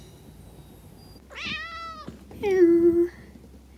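Domestic cat meowing twice: a quieter meow that rises and falls about one and a half seconds in, then a louder one that drops in pitch and holds.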